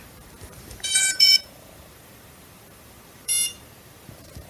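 Tarot 680 octocopter's ESCs beeping through the motors during an ESC calibration that is failing: a quick two-tone pair, lower then higher, about a second in, then a single higher beep near the end, repeating every couple of seconds.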